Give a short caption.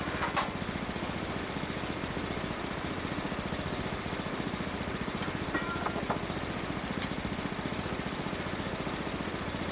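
Small gas engine of a portable bandsaw sawmill running steadily with a fast pulsing beat.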